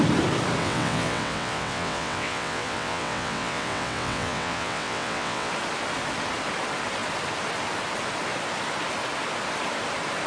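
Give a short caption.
Heavy rain falling steadily: a dense, even hiss of a downpour on the ground, plants and boat.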